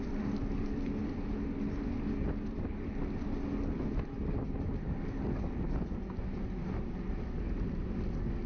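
Wind buffeting the microphone of a camera riding on a moving bicycle, a loud steady low rumble with no break.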